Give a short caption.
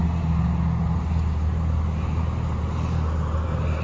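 Car engine running at low, steady revs: a continuous low drone with no revving.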